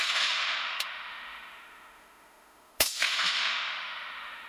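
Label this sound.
rifle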